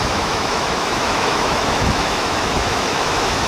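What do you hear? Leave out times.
Sea surf washing onto a pebble beach, a steady rush.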